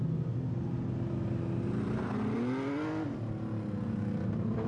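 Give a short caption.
Production sedan race car engines running.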